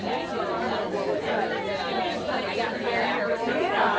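Many people talking at once: overlapping conversations from several groups, with no break.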